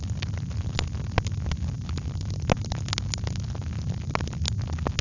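Wood fire burning in a fireplace: a steady low rumble of flames with light crackling throughout, and three sharp pops of the burning logs about a second and a half apart.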